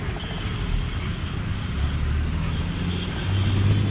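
City bus engine running as the bus drives along, heard from a passenger window with street traffic around; the engine note climbs and grows louder about three and a half seconds in.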